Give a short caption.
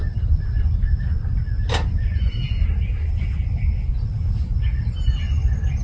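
Outdoor ambience: birds chirping in short repeated calls over a steady low rumble, with a few sharp clicks or knocks scattered through.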